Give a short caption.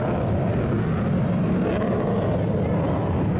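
Engine noise of a military jet flying an air show display, a loud steady rumble with no breaks.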